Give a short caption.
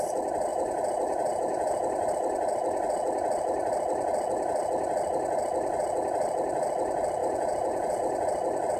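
Simulated diesel truck engine idling from the Tamiya MFC-01 multi-function unit's sound module, played through the model's onboard speaker: a steady, evenly pulsing idle.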